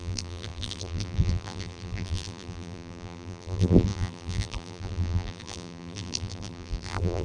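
Small plastic Kinder Surprise toy pieces being handled and fitted together: scattered light clicks and rubbing, with a dull bump about halfway through.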